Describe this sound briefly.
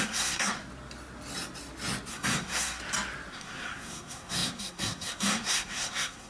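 Chef's knife slicing raw beef on a plastic cutting board, with irregular strokes of the blade cutting through and scraping against the board.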